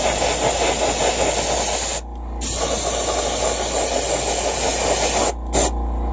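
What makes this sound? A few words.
airbrush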